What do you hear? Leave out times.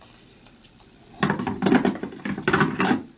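Unboxing handling of a MacBook Pro's cardboard box and packing.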